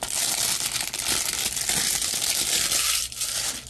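Clear plastic shrink-wrap crinkling and crackling as it is peeled and pulled off a CD case. The crackling dies down about two and a half seconds in.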